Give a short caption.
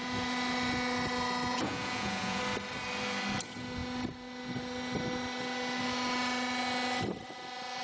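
Wood block making machine running under test: a steady mechanical drone with a motor hum whose lowest tone drops out and comes back a few times, and occasional sharp clicks.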